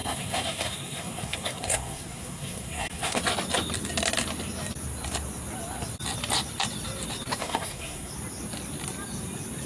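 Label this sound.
coconut handling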